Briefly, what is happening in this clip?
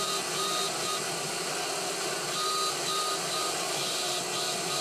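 Mill-drill motor and spindle running steadily while a spinning abrasive tool is pressed onto a metal plate over and over, engine-turning overlapping spots.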